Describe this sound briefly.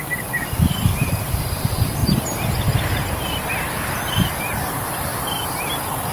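Dull thuds of a horse's hooves on grass turf as it trots, with small birds chirping intermittently in the background.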